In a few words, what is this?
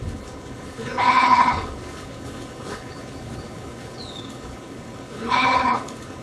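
sheep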